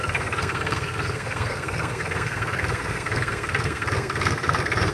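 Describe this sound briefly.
A motor vehicle's engine runs past: a steady low hum throughout.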